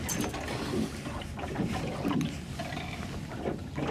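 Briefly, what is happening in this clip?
Water lapping against the hull of a small drifting boat, with scattered light clicks and knocks from fishing tackle being handled at the rail.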